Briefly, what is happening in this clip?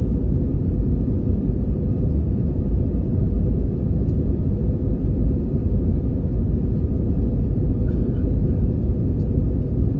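Airbus A320 cabin noise in the climb: the steady low rumble of the engines and the airflow past the fuselage, with a faint steady hum over it.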